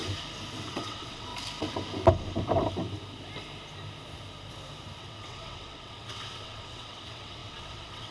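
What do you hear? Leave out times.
Ice hockey play heard from behind the goal: skates scraping on the ice over a steady low hum.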